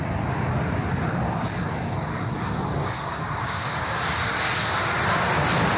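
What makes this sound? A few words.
jet aircraft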